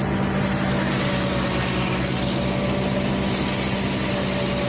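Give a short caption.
Massey Ferguson tractor engine running steadily, driving a JF C120 AT forage harvester through its power take-off while harvesting elephant grass. It is one continuous loud drone with a high whine that wavers slightly.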